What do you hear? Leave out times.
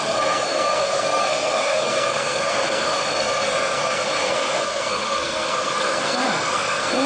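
Electric hair dryer running steadily, a rushing blow of air with a thin motor whine.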